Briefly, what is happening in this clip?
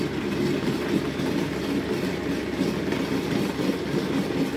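Vitamix blender motor running steadily, blending soaked sea moss and water into a thick gel.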